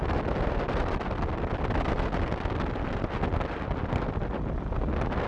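Wind buffeting the microphone of a camera riding along on a moving bicycle: a loud, steady rushing noise that covers everything else.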